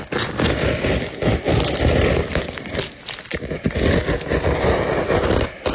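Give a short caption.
Clear plastic wrapping on a parcel being cut and torn off, crinkling and ripping in irregular bursts.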